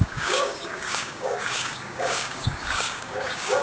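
A dog barking about five times, short and fairly faint, under a second apart, with soft footsteps through grass underneath.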